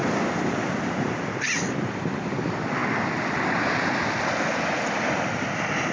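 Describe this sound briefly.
Small waves breaking and washing up on a sandy beach, with wind on the microphone.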